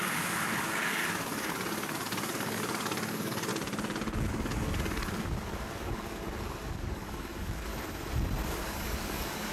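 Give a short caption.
Sikorsky VH-3D Sea King helicopter (Marine One) lifting off and climbing away: a high turbine whine over heavy rotor thumping and rumble.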